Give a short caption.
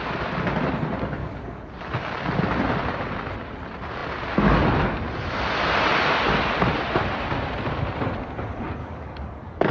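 Large fireworks display: a dense, continuous crackle of shells bursting, swelling and fading in waves.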